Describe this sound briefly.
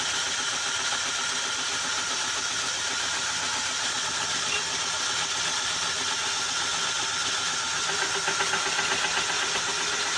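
Belt grinder motor and belt running steadily while a steel knife blade is ground against the belt to clean up the edges.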